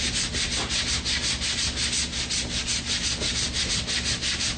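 Rapid, even back-and-forth rubbing, about five strokes a second, each stroke a dry hissy scrape.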